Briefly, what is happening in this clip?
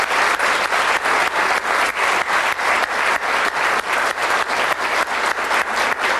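Theatre audience and cast applauding, a long, steady ovation of many hands clapping.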